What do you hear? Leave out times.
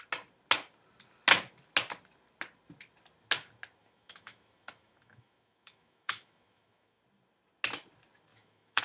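Plastic snap clips of an HP Pavilion G7 laptop's screen bezel popping loose one after another as the bezel is pried off by hand.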